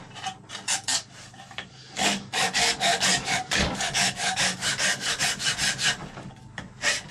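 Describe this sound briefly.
Hand hacksaw cutting through the base of a raw horn: rapid back-and-forth rasping strokes.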